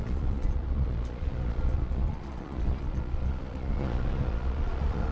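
Wind buffeting the microphone on an open ship's deck, a wavering low rumble, with a faint steady hum underneath.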